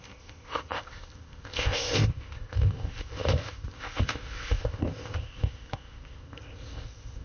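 Handling noise as the camera is picked up and carried to the frying pan: a brief rustle about one and a half seconds in, then a run of irregular knocks and clicks, loudest about three seconds in.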